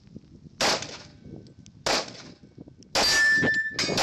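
Handgun shots fired close by during a practical-pistol stage, each a sharp crack with a short ring after it. One comes about a second in and another at about two seconds. From about three seconds in there is a longer, louder stretch of shots with a steady ringing tone in it.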